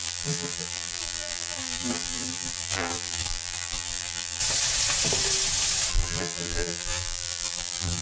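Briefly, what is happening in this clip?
Sliced meat, and later shredded cabbage, sizzling steadily in an oiled nonstick frying pan over a gas flame, stirred with long wooden chopsticks that click and scrape against the pan now and then.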